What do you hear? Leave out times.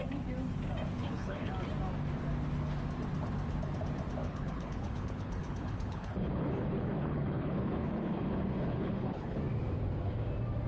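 A vintage tram running, heard from inside the car: a steady rumble and rattle with voices in the background.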